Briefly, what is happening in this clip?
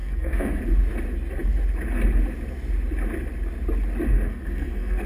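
Motorboat under way in choppy water.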